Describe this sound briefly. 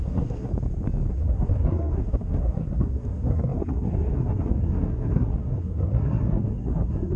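Wind buffeting the microphone of a camera in paraglider flight, with a variometer's string of short, high beeps over it, the sound it makes in rising air.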